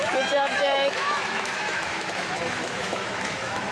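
Murmur of many voices in a large indoor arena, with a voice rising and falling in the first second.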